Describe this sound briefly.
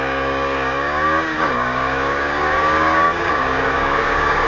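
Bajaj Dominar 250's single-cylinder engine at full-throttle acceleration from a standstill, after a brief idle and a sharp click.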